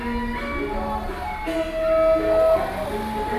Temple Traditional Ceremony, Zoom H4n+ Soundman OKM II
Taipei City, Taiwan, August 2013